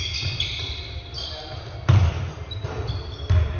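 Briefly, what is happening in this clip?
Basketball bouncing on the court in irregular thumps.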